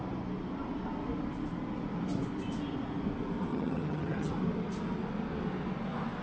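Steady rumble of city road traffic, cars and vans running past, with a few faint light clicks.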